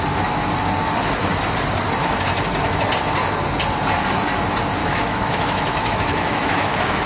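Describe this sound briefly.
Machinery of a candy-bar forming and packaging line running: a steady mechanical din with a faint steady whine and scattered sharp clicks.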